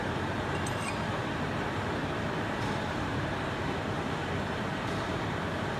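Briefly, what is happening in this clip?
Steady workshop background noise with no distinct tone.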